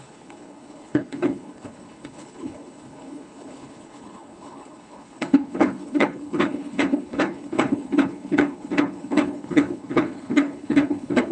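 Ultrasound scanner's Doppler audio playing a 17-week fetus's heartbeat. About halfway through, a rapid, even run of beats starts and goes on, loud and clear.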